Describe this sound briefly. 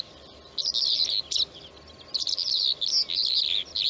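Bimaculated lark singing: a long run of short, high, chirping phrases with brief pauses between them.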